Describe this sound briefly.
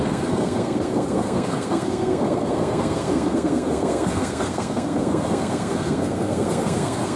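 Freight cars (tank cars, a covered hopper and a centerbeam flatcar) rolling past close by: a steady rumble of wheels on rail with clickety-clack over the rail joints.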